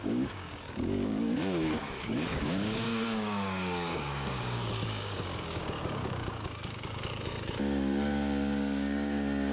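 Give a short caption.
Dirt bike engines revving hard in bursts on steep, technical enduro terrain, the pitch repeatedly rising and falling as the throttle is blipped.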